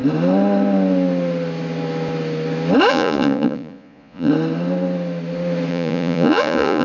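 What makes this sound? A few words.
car engine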